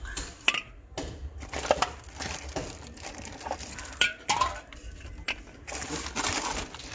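Full aluminium drink cans set down one after another on a concrete step, each with a short knock or clink, amid the crinkling of a plastic bag being rummaged through. The crinkling thickens for about a second near the end.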